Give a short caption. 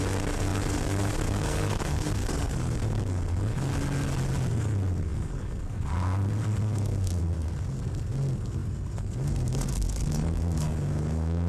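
Classic Porsche 911 rally car's air-cooled flat-six heard from inside the cockpit, the engine note climbing and falling again and again as the car accelerates and lifts off through the stage.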